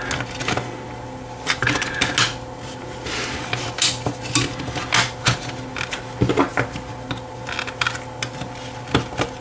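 Scattered light clicks and taps of the Fluke 12 multimeter's plastic case and internal parts being handled and pried at while the display assembly is lifted out.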